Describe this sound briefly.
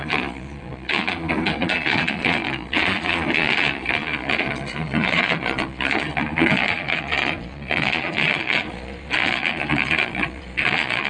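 Tata Hitachi 220 LC excavator's diesel engine running, with its bucket scraping and crunching through dry soil.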